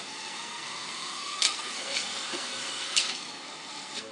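FRC robot's ratchet climbing mechanism working up a metal bar: a steady motor whine and hiss with two sharp metallic clicks about a second and a half apart as it climbs.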